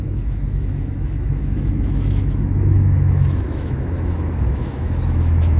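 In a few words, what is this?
engine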